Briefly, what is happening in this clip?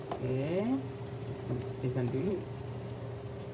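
A pot of vegetable soup boiling on an electric glass-top stove, bubbling steadily under a constant hum.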